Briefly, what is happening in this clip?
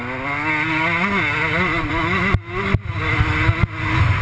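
Suzuki RM125 two-stroke motocross engine revving hard and dropping off again and again as the rider accelerates, shifts and brakes around the track, with frequent sharp knocks. Heard from a helmet-mounted camera.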